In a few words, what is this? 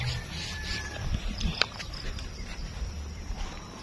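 footsteps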